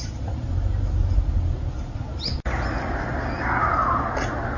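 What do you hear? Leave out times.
Outdoor ambience.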